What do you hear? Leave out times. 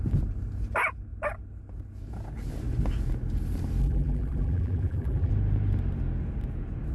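Steady low rumble of a car driving, engine and road noise heard from inside the cabin.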